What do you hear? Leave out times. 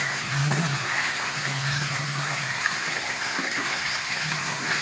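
Garden fountain running: thin water jets and dome-shaped bell nozzles splashing steadily into a tiled pool.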